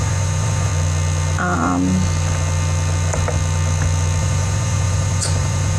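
Steady low mains hum, with a few faint, sharp clicks scattered through the second half.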